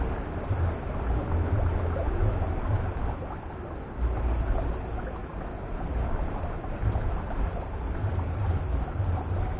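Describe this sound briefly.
Outdoor wind buffeting the microphone in uneven gusts over a steady trickling, gurgling water sound from the pond.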